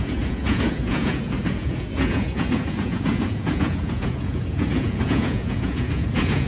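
Freight train cars rolling past: a steady low rumble of steel wheels on rail, broken by frequent irregular clacks as the wheels pass over rail joints.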